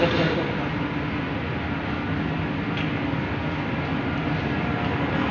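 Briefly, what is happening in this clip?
Underground metro station and train ambience: a steady hum from the waiting train and ventilation, with indistinct passenger voices and a couple of light clicks as people board through the platform doors.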